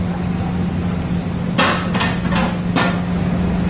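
City bus running with a steady engine hum, with four sharp knocks in quick succession about two seconds in, each ringing briefly.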